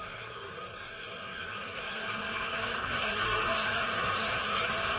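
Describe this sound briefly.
Small quadcopter drone's electric motors and propellers whining, heard from the drone's own onboard camera, with several steady tones that waver in pitch as it manoeuvres.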